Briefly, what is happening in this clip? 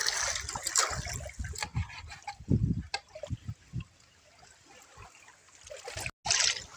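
Seawater splashing and trickling around shoreline rocks, in uneven surges.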